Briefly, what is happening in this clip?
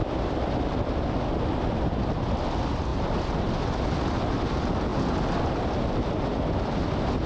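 Steady rush of wind on the microphone over the road noise of a moving car, unbroken throughout.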